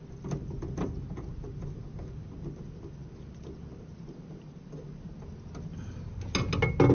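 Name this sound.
wire handling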